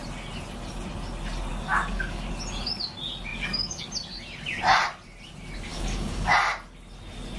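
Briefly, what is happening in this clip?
Several small caged songbirds chirping and calling, with many short high chirps, a few louder calls, and a quick run of about four rising notes late on.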